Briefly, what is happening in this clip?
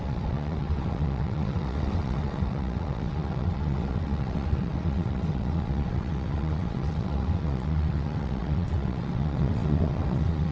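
Steady low rumble of a moving passenger train, heard from inside the carriage.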